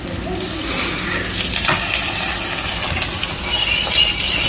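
Paratha sizzling as it fries on a flat iron tawa over a wood fire, a steady soft hiss. A single sharp knock about two seconds in.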